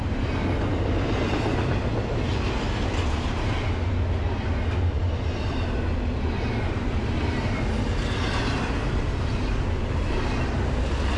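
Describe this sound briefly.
Freight train rolling past close by: a steady low rumble with a continuous clickety-clack of wheels over rail joints.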